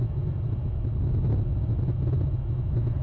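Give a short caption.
A loud, steady low rumble that barely changes, with no clear bird calls standing out.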